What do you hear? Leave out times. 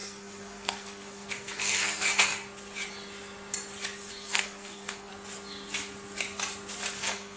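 Wire whisk clicking and scraping irregularly against a pan while milk powder, sugar and milk are mixed into a thick paste; the sounds are faint.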